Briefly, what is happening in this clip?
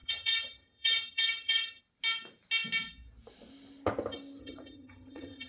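Homemade Amiral XP-4 discriminating metal detector giving a quick run of short, buzzy beeps as a gold piece on a mineralized brick is swept past its search coil: it still picks out the gold through the mineral.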